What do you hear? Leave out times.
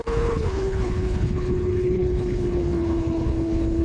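Sport motorcycle engine running hard at track speed, heard from onboard with heavy wind rush on the microphone. Its pitch rises and falls slowly, with a few brief sharp dips.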